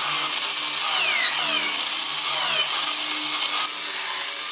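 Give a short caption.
Electric drill used as a small wood lathe, running steadily while a chisel cuts a spinning wooden wheel.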